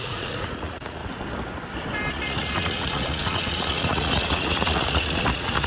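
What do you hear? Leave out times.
Diesel bus engine running as the bus drives along close by, with road and wind noise.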